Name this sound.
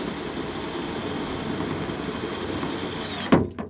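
power drill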